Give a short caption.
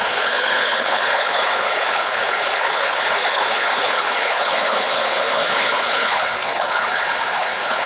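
BMW F800GS motorcycle's parallel-twin engine running under way on a gravel road, with steady wind and tyre noise.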